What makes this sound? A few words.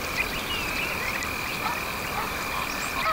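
flamingo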